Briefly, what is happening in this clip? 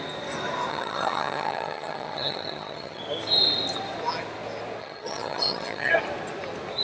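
Ambient sound of a busy wrestling arena: scattered shouting from coaches and spectators.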